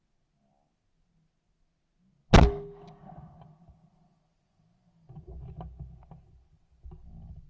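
A single very loud shot from a Yildiz Elegant A3 TE Wildfowler 12-gauge side-by-side shotgun, fired at a clay, with a short ringing tail. A couple of seconds later comes a low rumbling with scattered clicks.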